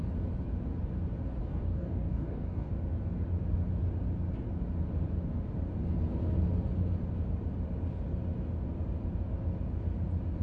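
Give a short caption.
Steady low drone of a ship's engine machinery running.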